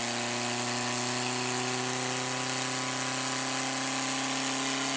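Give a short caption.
Toyota 22R four-cylinder engine revving hard in a burnout, its rear tyres spinning in smoke.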